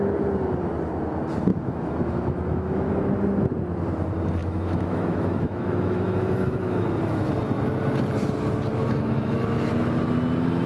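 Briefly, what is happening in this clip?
Union Pacific diesel locomotives approaching, their engines running with a low drone and wavering tones that grow louder.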